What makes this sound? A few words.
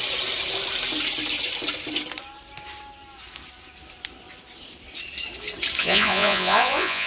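water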